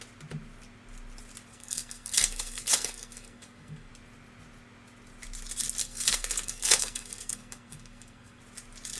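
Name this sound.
card pack wrapper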